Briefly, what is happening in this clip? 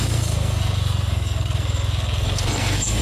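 Tractor engine running steadily as it pulls a disc harrow through banana stalks and leaves.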